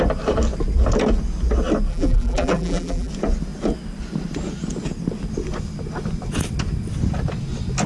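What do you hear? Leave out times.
Hands and pliers working hose clamps and rubber fuel hoses under a car: irregular clicks, knocks and rustling.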